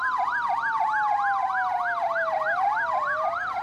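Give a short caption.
Several fire engines sounding their sirens together: slow rising-and-falling wails overlap a fast yelping sweep.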